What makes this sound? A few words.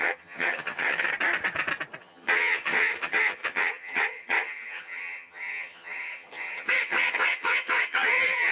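duck call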